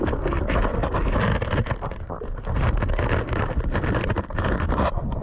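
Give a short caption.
Underwater sound through an action camera's waterproof housing.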